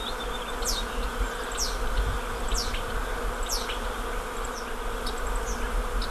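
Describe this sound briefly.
Honeybee swarm in flight: a dense, steady buzz of many bees over a low rumble.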